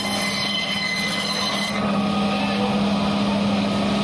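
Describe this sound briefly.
Electric bone band saw running with a steady hum while its blade cuts through a mahseer fish, rasping through scales and flesh.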